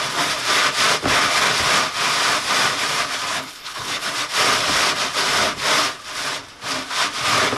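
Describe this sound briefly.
Gloved hands rubbing dried nettles back and forth over a wire-mesh screen, a dry scratchy rustle in quick repeated strokes.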